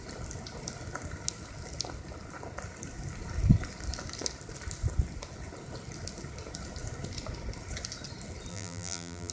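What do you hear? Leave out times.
Fine crackling sizzle of a mass of wood ants crawling over the dry needles of their mound, a dense patter of tiny clicks.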